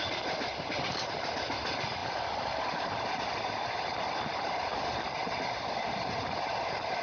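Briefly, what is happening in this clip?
Passenger train wheels clattering rhythmically over rail joints, heard from inside the carriage over the steady rumble of the running train.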